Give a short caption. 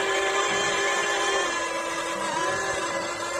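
Electric gear motors of a Huina 1593 RC excavator whining steadily as it drives on its tracks and turns. The pitch dips briefly a few times as the load on the motors changes.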